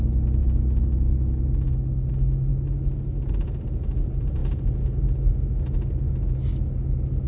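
Steady low engine and road drone of a moving car, heard from inside the cabin while driving.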